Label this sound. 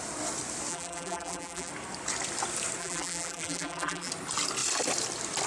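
wet weed rustling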